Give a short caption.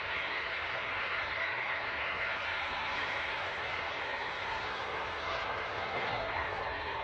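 Boeing 747-400's four turbofan engines spooling up to takeoff power.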